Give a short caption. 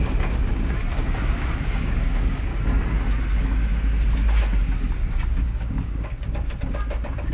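A vehicle on the move: steady engine and road noise with a heavy low rumble throughout.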